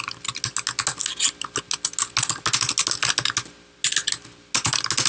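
Rapid typing on a computer keyboard, keys clattering in quick runs with two short pauses in the last two seconds.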